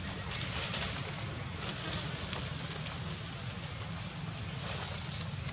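Insects droning in one high, unbroken tone over a low steady rumble.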